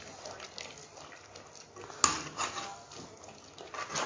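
Steel spoon stirring thick black chickpea masala in ghee inside an aluminium pressure cooker pot, with a few sharp clacks as the spoon knocks against the pot, the loudest a little past halfway.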